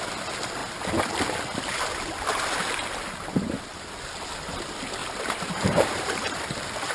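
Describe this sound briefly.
Calm sea gently lapping and sloshing against shoreline rocks, with a few small splashes now and then.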